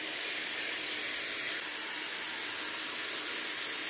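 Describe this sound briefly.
Marinated chicken skewers sizzling in a hot ridged grill pan.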